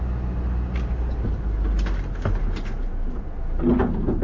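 Isuzu NPS 4x4 truck's diesel engine running steadily at low speed on a bumpy sand track, with sharp knocks and rattles from the truck as it rolls along, the loudest cluster about four seconds in.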